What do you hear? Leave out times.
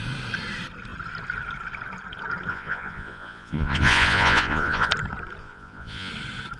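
Scuba diver breathing through a regulator underwater.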